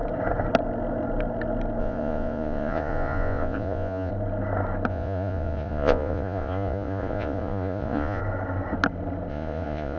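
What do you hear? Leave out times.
Road traffic in a jam.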